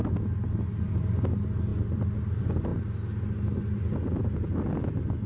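Diesel freight train passing: the locomotives' engines give a steady low hum as they pull away, with scattered clicks and clanks from the freight cars' wheels on the track. Wind buffets the microphone.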